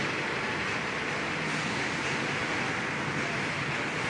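Steady din of machinery in a wheel-rim pressing shop: a loud, even noise with a faint steady hum and no distinct strikes.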